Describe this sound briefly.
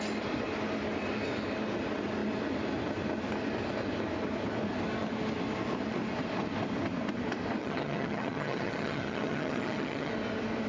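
Double-stack intermodal well cars of a freight train rolling past, a steady, unbroken rumble of steel wheels on the rails.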